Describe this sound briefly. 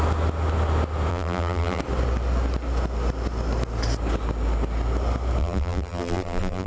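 DB class V60 diesel-hydraulic shunting locomotive's engine running under way with a steady low drone, heard from its outside walkway.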